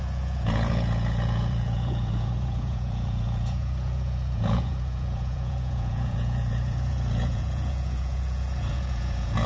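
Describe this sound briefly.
Heavy diesel engine of earthmoving machinery running steadily at a low drone, with a few short clanks.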